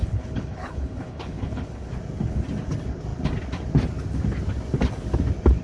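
KTX high-speed train running, heard from inside the carriage: a steady low rumble with irregular knocks and thumps, the loudest near the end.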